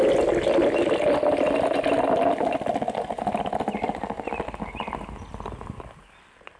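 A drink poured from an aluminium can, the liquid gushing and splashing into a vessel with a slowly rising pitch as it fills. It tails off and stops about six seconds in.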